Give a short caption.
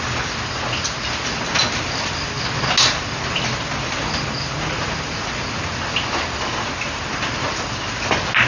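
Pool shot.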